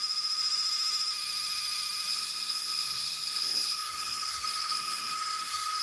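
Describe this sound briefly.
Small N20 DC motor whining steadily as it spins a twelve-blade cardboard model radiator fan on its pulley. The high tone holds steady, shifting slightly in pitch and level several times.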